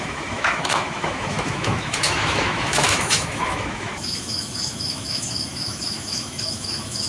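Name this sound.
cricket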